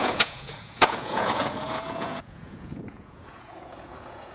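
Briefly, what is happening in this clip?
Skateboard wheels rolling on pavement, broken again and again by sharp clacks and slaps of tricks and landings.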